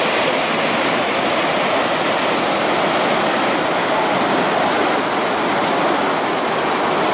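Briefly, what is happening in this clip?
Langfossen waterfall: a steady, loud rush of water tumbling down over rock.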